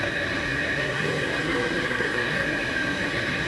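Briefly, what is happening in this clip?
Motorcycle engine running at road speed under a steady rush of wind, its pitch sliding gently up and down as the throttle is rolled on and off.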